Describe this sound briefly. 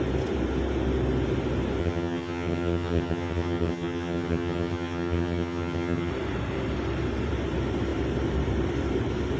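Airliner engines heard from inside the cabin as the plane taxis before takeoff: a steady drone with a low hum.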